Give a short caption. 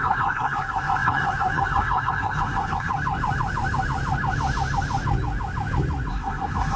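Ambulance siren sounding continuously in a fast, steady warble, over a low rumble of traffic.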